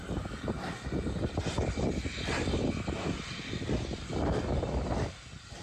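Steam locomotive working hard as it pulls a train away from a stand, its exhaust beats coming in quick, irregular succession over a low rumble. The sound drops noticeably about five seconds in.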